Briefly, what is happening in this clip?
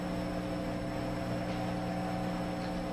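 Steady electrical mains hum: several low steady tones under a faint hiss, holding an even level.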